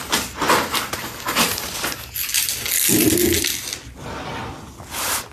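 Newspaper rustling and crinkling as a small puppy moves across a paper-covered floor, in irregular scratchy stretches, with a short pitched sound about three seconds in during the loudest rustle.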